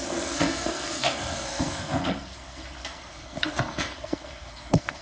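Handling noise: rustling for the first two seconds or so, then a few small clicks and knocks, with one sharp knock about five seconds in that is the loudest sound.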